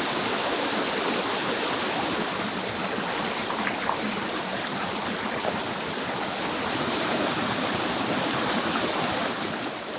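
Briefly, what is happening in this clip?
Rocky mountain stream rushing and splashing over boulders in small cascades, a steady rush of water.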